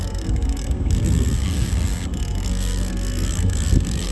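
A boat motor runs with a steady low rumble while wind buffets the microphone. A few faint clicks come from a trolling reel being cranked in on a hooked salmon.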